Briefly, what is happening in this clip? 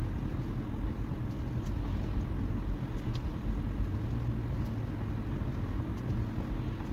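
Car driving along a road, heard from inside the cabin: a steady low rumble of engine and tyre noise.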